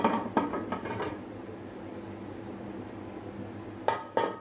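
Aluminium pressure cooker lid being turned and lifted off, with about a second of metal scraping and clanking. A steady low hum follows, then two sharp metal knocks near the end.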